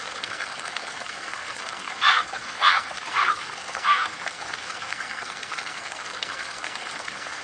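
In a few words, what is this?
stream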